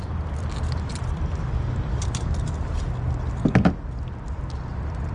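Steady low rumble of traffic on the freeway bridge overhead, with light metallic clicks and jingles of a lure's hooks being worked free of a fish's mouth, and a brief vocal sound about four seconds in.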